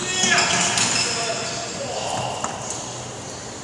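Court shoes squeaking on a wooden sports-hall floor, with footfalls and a couple of sharp knocks, echoing in a large hall.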